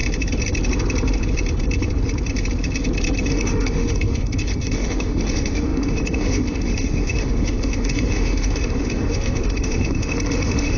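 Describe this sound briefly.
Unpowered soapbox car rolling fast downhill on a rough road surface: a loud, steady rumble of the wheels and rattling chassis with no engine, and a faint steady high whine over it.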